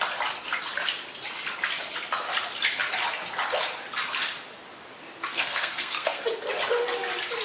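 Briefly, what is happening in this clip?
Water splashing and sloshing in a plastic basin as a baby monkey is washed by hand, in irregular bursts with a couple of brief lulls.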